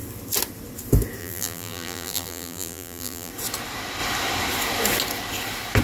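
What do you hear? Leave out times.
Paper stickers being handled, peeled and pressed onto a planner page: a few soft, sharp clicks and taps.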